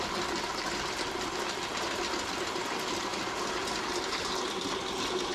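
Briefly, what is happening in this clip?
Motor-driven meat grinder running steadily under load, its auger grinding raw cull broiler chicken and pushing the ground meat out through the plate, with a constant hum.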